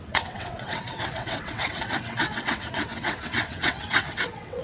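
Peeled raw papaya being grated on a flat handheld metal grater: quick rasping strokes, about three or four a second, that stop about four and a half seconds in.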